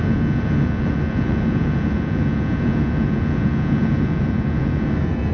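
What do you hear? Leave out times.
Airbus A321-211's CFM56-5B jet engines heard from inside the cabin over the wing.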